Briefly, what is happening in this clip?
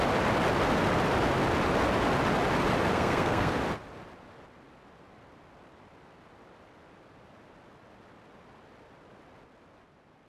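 Loud static hiss from an unrecorded stretch of videotape playing back as snow.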